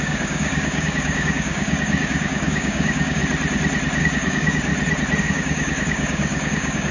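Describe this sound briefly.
Honda ST1100 Pan European's liquid-cooled V4 engine idling steadily while still cold on its first run after a rebuild.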